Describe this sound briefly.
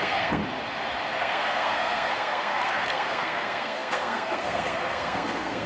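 Bombardier Dash 8 Q400's Pratt & Whitney PW150A turboprop engines and propellers running steadily at taxi power as the airliner rolls along the runway.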